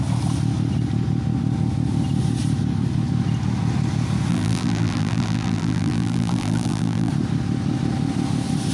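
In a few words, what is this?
engine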